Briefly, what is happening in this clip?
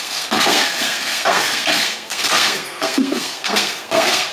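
German shepherd playing with a hollow tube toy on a vinyl floor: rapid clattering knocks and scrapes of the tube being pushed, batted and dropped, mixed with the dog's scrabbling feet. The clatter comes in busy spells.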